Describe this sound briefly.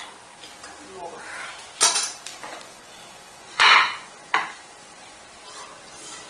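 Kitchen utensils and dishes clinking and knocking: a series of sharp clatters.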